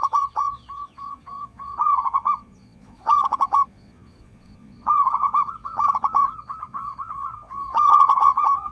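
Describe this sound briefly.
Zebra doves (perkutut) cooing.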